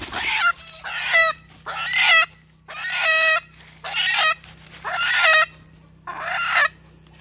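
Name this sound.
chicken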